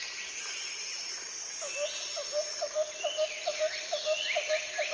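Birds calling, with high sliding and chirping notes, joined about two seconds in by a short low chirp that repeats about three times a second and quickens slightly.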